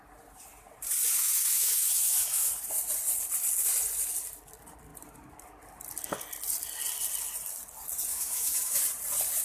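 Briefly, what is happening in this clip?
Thin plastic carry-out bag crinkling and rustling as it is handled, with a few light knocks of paper food boxes against the table.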